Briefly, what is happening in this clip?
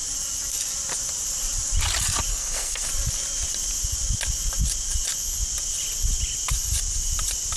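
Steady high-pitched drone of insects.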